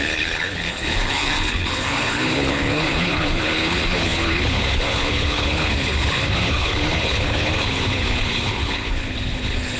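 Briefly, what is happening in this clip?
Motocross bike engine heard close up from the bike itself, revving up and down through the gears as it is ridden hard along the track.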